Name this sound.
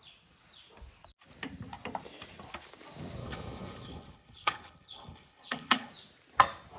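chicken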